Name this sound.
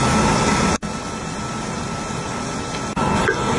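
frying oil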